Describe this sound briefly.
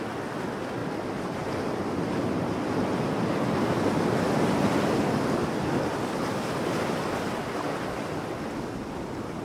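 Ocean surf.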